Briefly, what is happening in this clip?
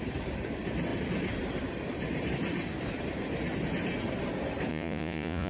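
Freight train of tank cars rolling past at close range: a steady rumble of wheels on rail with a repeating clickety-clack as the wheel sets cross the rail joints.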